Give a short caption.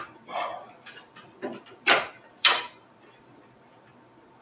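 Scattered sharp clicks and light knocks as cable connectors are unplugged from a 3.5-inch hard drive in a desktop computer's metal drive cage. There are about half a dozen.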